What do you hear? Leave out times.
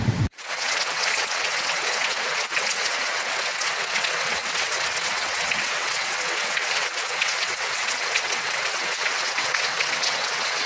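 Heavy rain pouring steadily onto a hard surface, a dense even hiss.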